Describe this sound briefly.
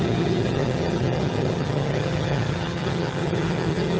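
A steady low background hum, even throughout, with a few faint steady tones above it and no sharp sounds.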